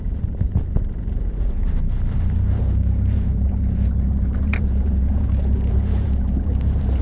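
A boat's motor running at a steady low hum that grows stronger about two seconds in, with wind buffeting the microphone. A single sharp click comes about halfway through.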